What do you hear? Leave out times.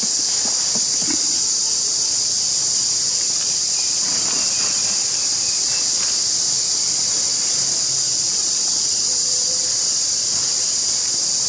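A steady, high-pitched drone of an insect chorus, with a few faint rustles now and then.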